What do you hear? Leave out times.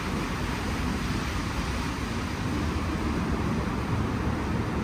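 WashTec SoftCare² gantry car wash running, a steady noise of its machinery and water.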